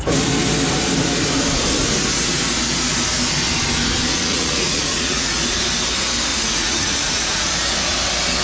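Heavy truck running: a loud, steady rushing noise starts abruptly and holds over the low rumble of the engine.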